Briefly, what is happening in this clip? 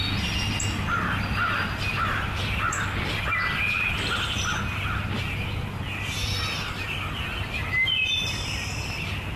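Crows cawing outdoors.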